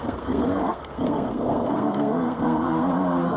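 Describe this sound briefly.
Yamaha YZ125's single-cylinder two-stroke engine revving hard and falling back again and again as the bike is ridden over a rough dirt trail, with a few sharp knocks along the way.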